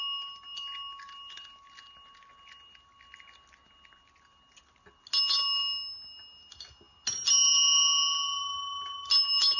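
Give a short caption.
Chrome service bells (desk bells) rung by cats pressing them with their paws.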